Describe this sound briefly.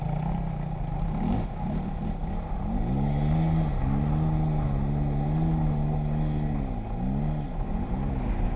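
Dirt bike engine being ridden off-road, its revs rising and falling over and over as it is throttled on and off.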